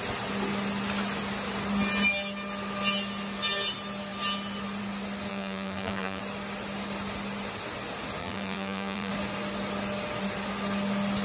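Six-spindle double end tenoner (Winmax DET2200-6) running in a woodworking shop: its motors and conveyor give a steady hum and whir, with a few sharp clattering knocks about one and a half to four and a half seconds in.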